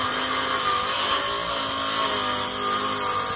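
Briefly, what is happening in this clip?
Bauer cordless circular saw cutting through rotted boat-deck wood, the motor's pitch dipping and rising as it loads in the cut.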